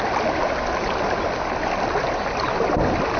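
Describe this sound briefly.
River water flowing and gurgling steadily, with a few brief knocks or splashes scattered through it.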